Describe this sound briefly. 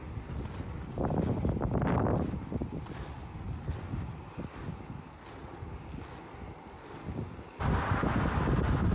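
Skate wheels rolling over rough tarmac, with wind buffeting the microphone.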